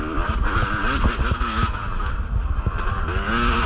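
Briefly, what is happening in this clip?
Yamaha two-stroke dirt bike engine being ridden hard, its pitch rising and falling again and again as the throttle is opened and closed. Frequent knocks and clatter come from the bike over rough trail.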